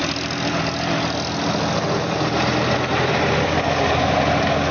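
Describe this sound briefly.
Sonalika DI-50 RX tractor's diesel engine running steadily while it pulls a rotary tiller through the soil.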